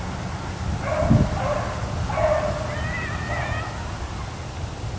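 Beagle baying out of sight in the brush, several drawn-out bays in a row: the voice of a hound running a rabbit's trail. A single low thump about a second in.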